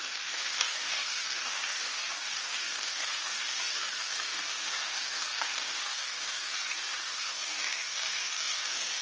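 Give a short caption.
Meat sizzling in oil and spices in a clay tagine, a steady frying hiss.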